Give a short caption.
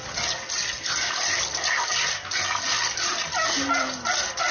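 Squirts of milk from hand-milking splashing into a stainless steel pail.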